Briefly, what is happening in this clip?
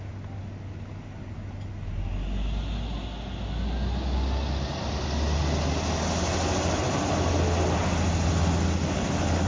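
Class 483 electric train, ex-London Underground 1938 tube stock, running on the pier track.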